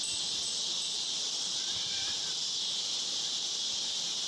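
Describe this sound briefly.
Steady chorus of insects at dusk, an even, high-pitched buzz that holds at one level throughout.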